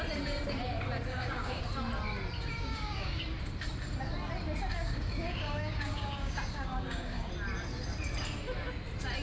Beitou, Taipei - People in the park
People from different countries chatting, Sony PCM D50 + Soundman OKM II